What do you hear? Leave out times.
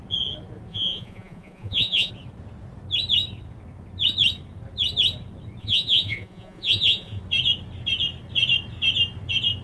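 Northern mockingbird singing: a string of short phrases, each repeated several times before switching to a new one.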